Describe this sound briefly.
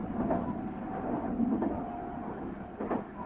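Running noise inside a JR E127 series electric multiple unit.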